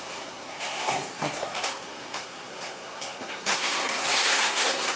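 Rustling and light clicks and knocks from handling foam RC airplane parts and their packing. The rustling grows louder for a moment about two-thirds of the way through.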